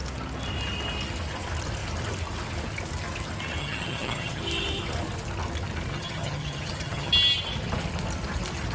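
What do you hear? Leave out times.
Steady sizzle of chicken deep-frying in oil, with several short high-pitched horn toots from street traffic.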